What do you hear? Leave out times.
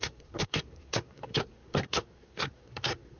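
Clear slime being pressed, squished and stretched by hand, giving rapid sticky pops and crackles, with denser crackling bursts.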